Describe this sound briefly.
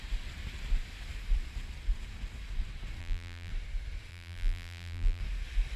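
Strong wind gusting across the microphone, rumbling unevenly, over the steady wash of small waves breaking and running up a sand beach.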